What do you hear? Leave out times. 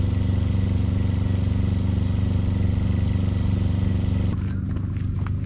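An engine running steadily at a constant speed.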